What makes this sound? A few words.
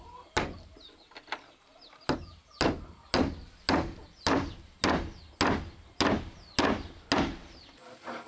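hammer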